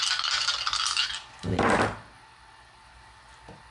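Tarot cards being shuffled by hand, a rapid clicking rattle for about a second and a half, followed by a single brief louder sound near two seconds, then quiet.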